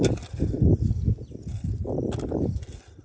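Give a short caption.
Hand hoes chopping and scraping into dry soil while digging a furrow: irregular sharp strikes over a low rumble, with indistinct voices.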